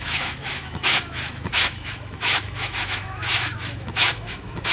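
Dry urad dal grains swishing and rattling across a bamboo winnowing tray as it is tossed over and over, a burst of rustle about every three-quarters of a second.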